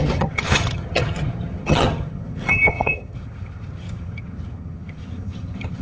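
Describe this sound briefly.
Ratchet and cap wrench on an extension working the oil filter housing cap of a BMW N63TU V8.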